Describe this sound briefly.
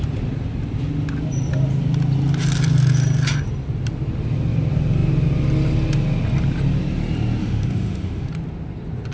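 Light clicks and taps of a small diecast model van being handled in the fingers.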